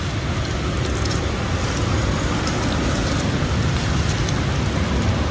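A steady low rumble of outdoor background noise, with a few faint ticks.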